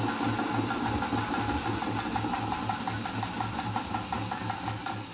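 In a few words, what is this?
parai drum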